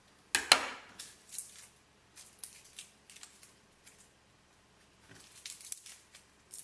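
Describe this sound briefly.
Kitchen knife chopping spring onion on a wooden cutting board.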